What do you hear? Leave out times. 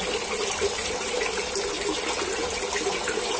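Water pouring from a pipe into a koi pond, splashing steadily.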